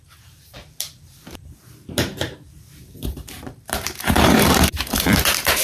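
Packing tape ripped open along the seam of a cardboard shipping box: a few light taps and rustles at first, then a long, loud rip about four seconds in and a second rip near the end.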